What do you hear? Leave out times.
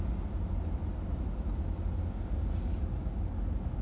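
Covered hopper cars of a passing freight train rolling by, a steady low rumble of wheels on rail, heard from inside a car.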